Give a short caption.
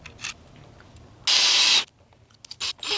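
A screwdriver turning a countersunk Phillips bolt through a metal adapter plate against a wrench-held nut: a few light clicks.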